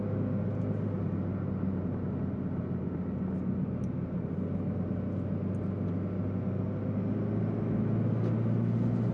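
Car engine and road noise heard from inside the cabin while driving: a steady low drone that rises a little in pitch and loudness about seven seconds in as the car speeds up.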